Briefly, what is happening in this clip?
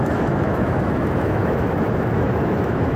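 Floodwater rushing in a dense, steady rumble.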